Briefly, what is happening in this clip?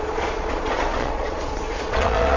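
Toyota forklift engine running.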